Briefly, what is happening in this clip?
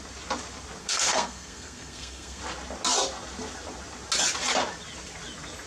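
A metal spatula clanks and scrapes against a steel wok as green vegetables are stir-fried.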